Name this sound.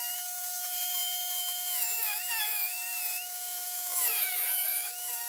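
angle grinder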